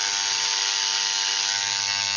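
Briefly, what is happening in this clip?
Powered hammer handpiece running steadily, rapidly tapping to spread the head of a small silver rivet against a steel stake.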